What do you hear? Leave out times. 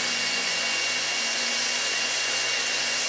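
Cordless drill spinning a plastic roller-skate wheel on a bolt against hand-held P120 sandpaper: a steady sanding hiss with the drill motor's whine underneath.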